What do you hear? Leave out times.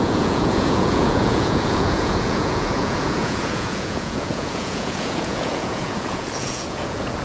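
Ocean surf washing up a sandy beach.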